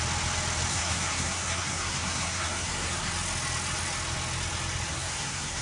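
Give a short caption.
New Holland TT55 tractor's diesel engine running steadily at working revs while it pulls a fertilizer spreader, growing gradually fainter as it drives away.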